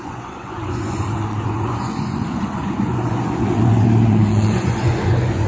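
An engine running, a steady low hum that comes in about half a second in and grows louder toward the middle.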